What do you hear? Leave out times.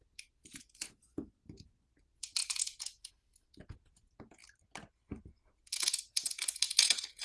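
Battery adhesive crackling and tearing as a smartphone battery is pried up with a plastic pry tool and peeled off the frame. Irregular crackles and clicks, with a few longer tearing rasps.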